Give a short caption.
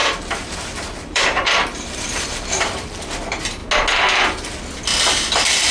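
Dresser parts and assembly hardware being handled, with hard objects knocking and clattering.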